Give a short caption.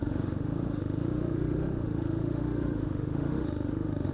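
Single-cylinder enduro motorcycle engine running at a steady speed.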